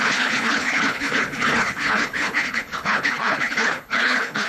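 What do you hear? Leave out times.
A flock of domestic ducks, white Pekins among them, quacking loudly and continuously, with many calls overlapping.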